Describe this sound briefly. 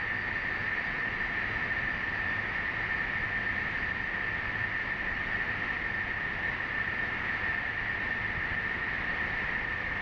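Extrusion lamination plant for woven fabric running: a steady machine drone with a constant high-pitched whine.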